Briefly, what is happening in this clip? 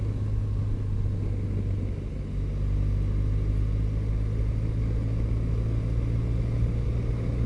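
Motorcycle engine running steadily at road speed, heard from the bike with a low wind rumble.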